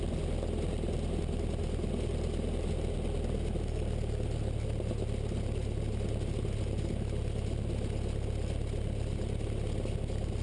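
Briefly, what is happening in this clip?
A Cessna 172's piston engine and propeller running steadily at taxi power, heard from inside the cabin.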